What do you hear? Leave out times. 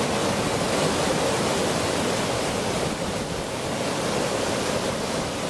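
River whitewater rushing over the lip of a large waterfall: a steady, loud rush of water with no breaks.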